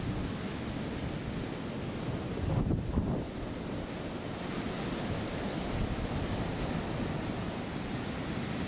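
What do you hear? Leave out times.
Sea surf breaking and washing up a sandy beach, a continuous rushing noise, with wind buffeting the microphone.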